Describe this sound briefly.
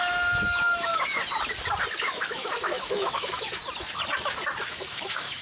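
A flock of native chickens clucking and calling as they crowd in to be fed.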